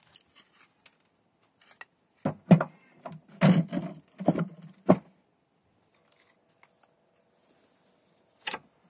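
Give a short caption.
Rusty steel nuts, bolts and open-end wrenches clinking and knocking against each other and the metal plate as a rusty machine is dismantled by hand, with a screwdriver scraping rust and dirt out of a bolt hole.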